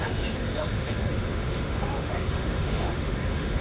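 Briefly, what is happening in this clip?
Distant aircraft engine: a steady low rumble with a faint steady whine above it.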